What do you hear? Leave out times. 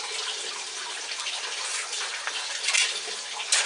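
Wood fire crackling in the stove under a rice-wine still: scattered sharp pops.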